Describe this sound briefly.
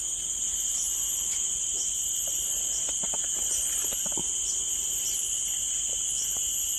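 Bornean rainforest insect chorus: a steady, high-pitched drone in several layered bands, with faint scattered clicks and rustles beneath it.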